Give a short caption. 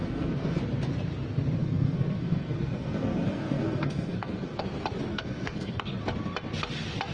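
Rubber mallet tapping on the aluminium crankcase of a Honda CB125 engine as the case halves are knocked together.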